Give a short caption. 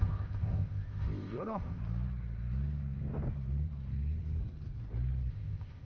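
Small 4x4's engine revving up and dropping back again and again as it crawls over steep dirt mounds and ruts under load.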